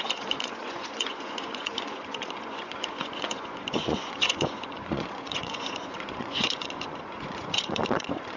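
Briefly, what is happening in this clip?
Bicycle rolling along a paved path: a steady tyre-and-road noise with frequent irregular rattles and clicks.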